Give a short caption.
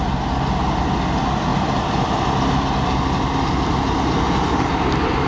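Diesel locomotive engine idling with a steady low hum.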